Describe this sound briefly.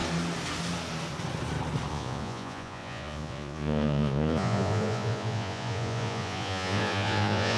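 Ford Fiesta ST rally car's engine revving hard through the gears, the pitch climbing and dropping with each shift and lift.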